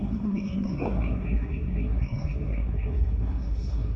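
A bird chirping in a quick even series of about a dozen short notes, about four a second, that stops about three seconds in. Under it are a faint high trill that comes and goes and a low steady outdoor rumble.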